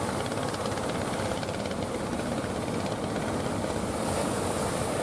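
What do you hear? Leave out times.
Fishing boat engines running steadily under way, a fast, even chugging mixed with the wash of breaking waves.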